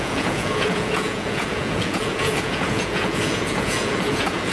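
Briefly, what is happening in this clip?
Great Northern electric multiple unit rolling along a platform road, its wheels clicking over rail joints in a steady run of clicks over a continuous rumble and a steady hum.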